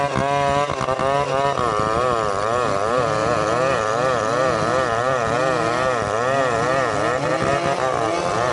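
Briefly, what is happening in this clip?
Petrol chainsaws, one of them a Stihl MS381, running loud and continuously, their engine pitch rising and falling as the chains load and unload in the wood of a large log.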